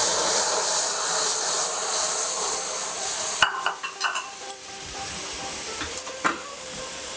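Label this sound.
sizzling oil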